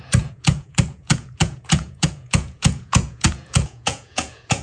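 Wire hand whisk beating a creamy mixture in a glass bowl, clicking against the glass in an even rhythm of about three strokes a second.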